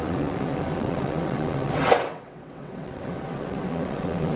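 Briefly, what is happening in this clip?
Okuma Howa 2SP-V55 vertical CNC lathe running: a steady machine hum made of several tones.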